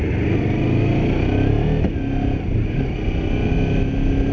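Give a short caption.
2008 Kawasaki Ninja 250R's parallel-twin engine pulling away and accelerating.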